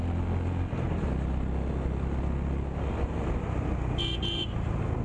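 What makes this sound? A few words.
motorcycle engine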